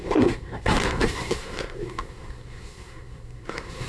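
Fabric bags stiffened with foam stabilizer being handled and set down on a table. There are a couple of soft thumps in the first second, then faint rustling and shifting.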